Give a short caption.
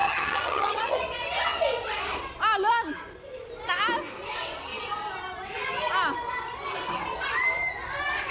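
A roomful of young children chattering and calling out all at once.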